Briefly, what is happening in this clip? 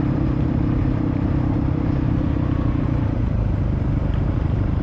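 Honda CRF450RL's single-cylinder four-stroke engine heard from the rider's own bike on the move.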